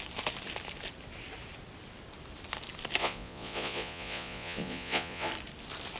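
Plastic bubble wrap crinkling as it is pulled open by hand, with scattered sharp crackles.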